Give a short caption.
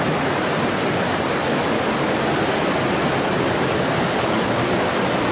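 Steady rushing of a mountain stream cascading through a gorge over small waterfalls.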